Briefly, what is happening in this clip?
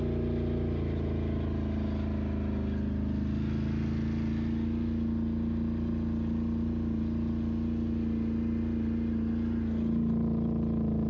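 Loud motorbike engine running steadily under way.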